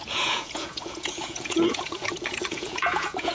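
Water poured from a plastic bottle into a small metal cup, rushing in spells about half a second in and near the end. A spoon clicks and scrapes against a large iron griddle pan throughout.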